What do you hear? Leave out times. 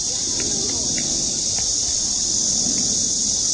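A dense chorus of insects, cricket-like, keeping up a steady high-pitched hiss without a break.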